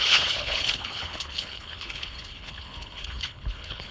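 Climbing rope being handled and pulled through a tangled macrame hitch, giving scattered crackling and rubbing clicks over a low, uneven rumble.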